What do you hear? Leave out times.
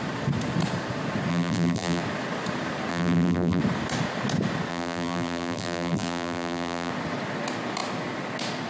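Shorted power line crackling: irregular sharp snaps and ticks over a steady hiss.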